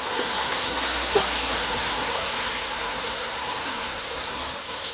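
Onion-tomato masala sizzling steadily as it fries in oil in an aluminium pot, being stirred with a wooden spoon, with two light knocks about half a second and a second in. The masala is still being fried down (bhuna), before the oil separates.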